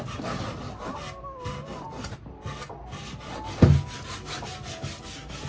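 Sandpaper on a hand sanding block rubbed back and forth over the edge of a bare wooden 2x6 board in quick repeated strokes, smoothing and rounding it. One louder thump about halfway through.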